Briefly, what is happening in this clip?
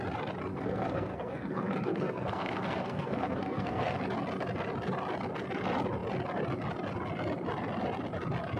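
Engine of a small wooden river boat running steadily while underway, mixed with a steady rush of water and wind.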